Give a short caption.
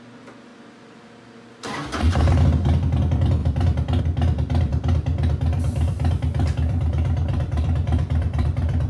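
Harley-Davidson Heritage Softail V-twin with a 1550 big bore kit, 211 cams and Vance & Hines exhaust.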